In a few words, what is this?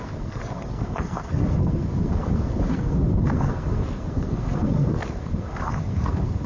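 kayak paddle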